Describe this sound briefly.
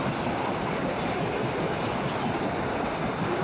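A long, heavily loaded coal train rolling past, its wagon wheels clicking over the rail joints and slowly fading as the train draws away.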